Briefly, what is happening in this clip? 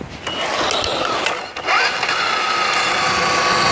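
Traxxas TRX-4 RC truck's 4600 kV sensorless brushless motor on a 2S battery whining in several full-throttle bursts, each sweeping sharply up in pitch.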